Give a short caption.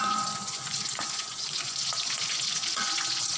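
Chicken pieces and curry leaves sizzling in hot oil in a wok, stirred with a metal ladle. The ladle scrapes against the wok and clinks on it a few times, and the wok rings briefly.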